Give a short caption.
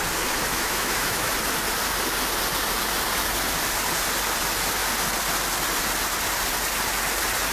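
Steady, even hiss with a faint low hum underneath; it does not change and nothing else stands out.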